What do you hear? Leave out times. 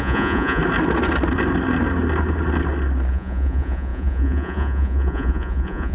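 ATV engine running under way on a dirt trail.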